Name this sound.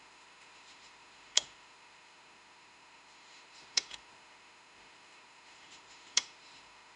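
rubber band loom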